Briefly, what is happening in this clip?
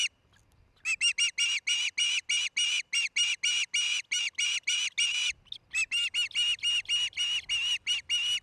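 Osprey calling close to the microphone.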